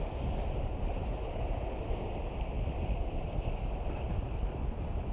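Steady wind noise on the microphone over surf washing against a rocky shoreline.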